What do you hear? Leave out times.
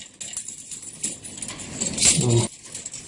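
Kerosene-soaked scouring pad scrubbed along a steel clock mainspring stretched in a mainspring winder, a scratchy rasping with the loose steel coils clinking and jangling against each other.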